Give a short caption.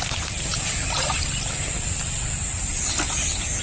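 Hands and feet sloshing and splashing in shallow muddy water while groping for fish, with scattered small splashes and drips, over a steady low rumble and a thin high steady tone.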